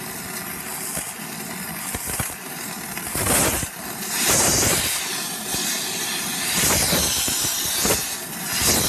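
Gas torch flame blasting steadily into a crucible of molten silver, swelling louder several times.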